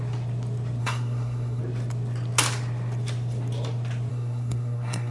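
A few short sharp clicks and scrapes as a wooden-handled blade pries and cracks at the bone of a fish's head to reach the otoliths, the loudest about two and a half seconds in, over a steady low hum.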